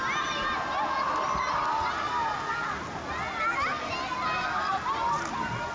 Tecklenburg: Waldfreibad - Packed Pools on a (Literal) Sunday
poolside madness, catching the last summer sunrays of the year.